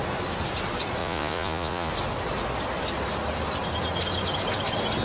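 Steady heavy rain falling on banana and papaya leaves, a continuous even patter. A bird gives a couple of short chirps about three seconds in, then a rapid run of chirps near the end.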